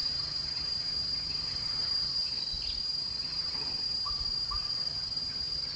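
Insects droning in the trees, one steady high-pitched note that never breaks. Two faint short notes sound just past the middle.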